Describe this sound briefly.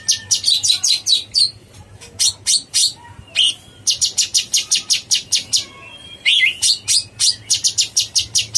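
Caged cucak cungkok leafbird singing hard (gacor).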